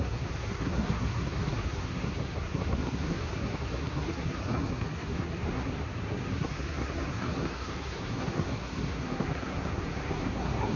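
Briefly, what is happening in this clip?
Ocean surf washing steadily onto a beach, with wind on the microphone adding a low rumble.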